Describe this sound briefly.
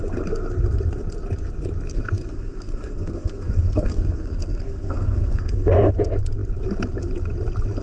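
Underwater ambience picked up by a camera submerged on a coral reef: a steady low water rumble against the housing with faint scattered crackling clicks.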